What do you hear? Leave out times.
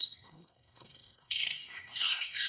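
A flock of cucak keling (Asian glossy starlings) calling together: a busy, overlapping chatter of short whistles, squeaky chirps and rising and falling notes.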